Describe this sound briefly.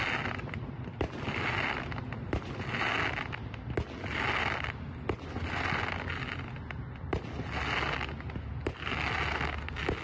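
Loots Vuurwerk Classic Cars fireworks cake firing shot after shot.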